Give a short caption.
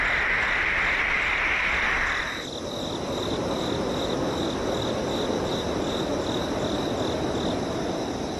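Small DIY motor-driven water pump running, with a steady rush of water.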